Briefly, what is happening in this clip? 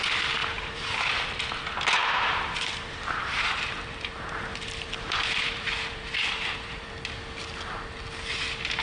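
Thin polythene bag crinkling and rustling while shelled groundnuts are picked off a tray and dropped into it, in irregular small clicks and rustles.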